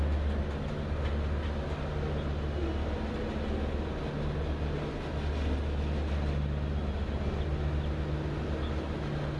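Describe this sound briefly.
Loaded freight cars (refrigerated boxcars and tank cars) of a heavy Norfolk Southern freight train rolling past.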